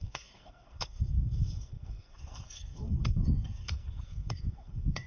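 Hand tools working dry, stony soil: sharp knocks at irregular intervals, over wind rumbling on the microphone, with faint distant voices.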